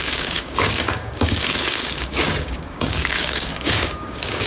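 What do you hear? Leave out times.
Slime being squeezed, pulled and torn apart by hand, giving repeated crackling, crinkling and crunching bursts. This includes fluffy white cloud slime tearing.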